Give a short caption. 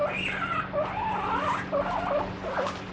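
Guinea pig wheeking ("pui pui").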